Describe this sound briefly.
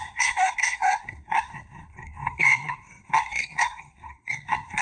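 Bow drill in use: a tamarack spindle spun back and forth in a tamarack hearth board, each stroke of the bow giving a grinding squeak at a steady pitch, while working up an ember by friction.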